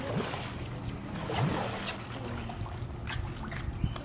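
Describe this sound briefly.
Pool water splashing and trickling in short, irregular bursts as a small child swishes a foam pool noodle through the shallow water and lifts it out dripping.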